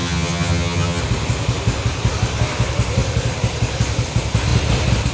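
Steady low rumble of background noise, unchanging throughout.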